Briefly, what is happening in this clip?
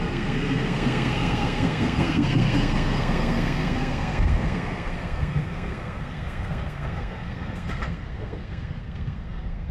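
JR Kyushu electric train pulling out of the station: its motor whine climbs in pitch as it speeds up over the running of the wheels on the rails.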